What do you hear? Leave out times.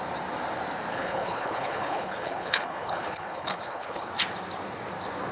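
Steady open-air background with faint high chirps throughout.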